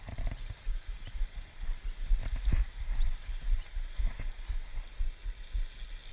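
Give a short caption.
Low, uneven rumbling and buffeting on the camera's microphone from handling and movement.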